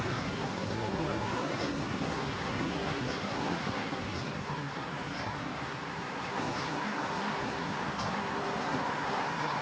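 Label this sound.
traffic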